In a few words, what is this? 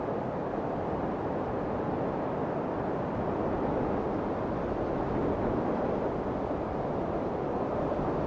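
noise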